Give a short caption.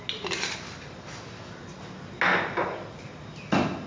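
A few sharp knocks and clinks of kitchenware set down on a counter.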